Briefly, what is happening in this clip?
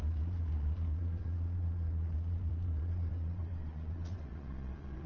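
Scania OmniLink city bus heard from inside the passenger cabin while driving: the diesel engine pulls and eases off several times as the ZF Ecomat automatic gearbox works through the gears.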